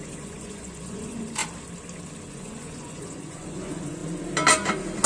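Chicken karahi simmering in an aluminium pot with a steady soft sizzle, and one light click about one and a half seconds in. Near the end, two sharp metallic clanks as the aluminium lid is set on the pot.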